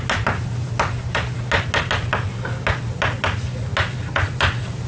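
Chalk tapping against a blackboard in a quick, irregular run of sharp clicks, about three or four a second, as words are written, over a faint steady low hum.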